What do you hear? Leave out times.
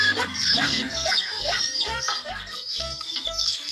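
A flock of young domestic chicks peeping without a break.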